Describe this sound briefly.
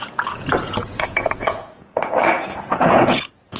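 An aluminium Bialetti Moka Express stovetop coffee maker being assembled.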